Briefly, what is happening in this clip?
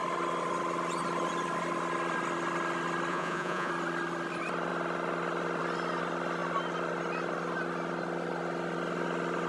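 Diesel engine of a Sumitomo HA45C tracked asphalt paver running at a steady speed while paving: a constant drone with a steady higher whine over it.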